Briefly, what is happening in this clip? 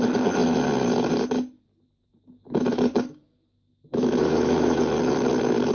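Unpowered drivetrain of a KM brushless X2 RC car, its spur and pinion gears spinning as the car is pushed by hand across a hard floor: a loud metallic whirring rattle in four separate pushes, the last the longest. Not exactly whisper quiet.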